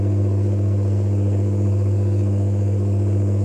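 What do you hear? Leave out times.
Vibrating tray shaking a layer of pink and white stone grit, giving a loud, steady low buzz with a row of overtones.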